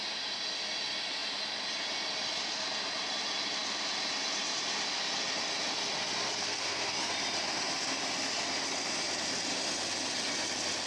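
BNSF diesel locomotives under power, accelerating as they pass close by: a steady engine and turbocharger sound with a strong hiss, growing louder over the second half.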